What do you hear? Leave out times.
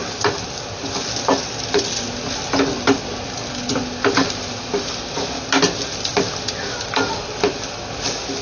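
Fried rice sizzling in a small metal saucepan while a wooden spatula stirs it, with frequent sharp taps and scrapes of the spatula against the pan.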